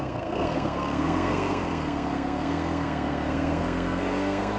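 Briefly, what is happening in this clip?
Honda 450 dirt bike's single-cylinder four-stroke engine running under way, heard from on the bike, its pitch climbing and dropping with the throttle.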